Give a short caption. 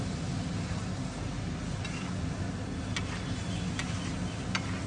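Steel spatula scraping and clicking against a large iron tawa as paneer in gravy is stirred, with the gravy sizzling on the hot pan. A steady low hum runs underneath.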